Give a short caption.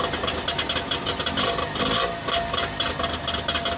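Trabant 601's two-stroke air-cooled twin idling through its new exhaust, with the rapid, uneven popping of a two-stroke, revved up and let fall back in several short blips.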